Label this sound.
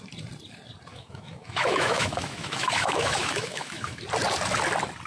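water splash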